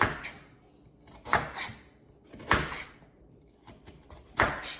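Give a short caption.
Crinkle-cut knife chopping a raw carrot on a wooden cutting board.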